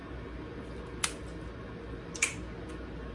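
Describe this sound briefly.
Fork clinking and scraping against a plate of pasta while eating: a scattered handful of sharp clicks, over a steady low hum.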